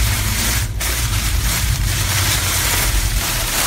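Tissue paper and plastic packaging rustling and crinkling as hands dig through a shipping box, with a brief pause about a second in.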